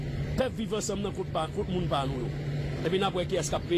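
A man speaking in short phrases, with pauses, over a steady low hum.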